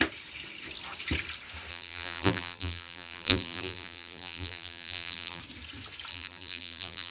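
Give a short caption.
Water running steadily from an open tap into a sink.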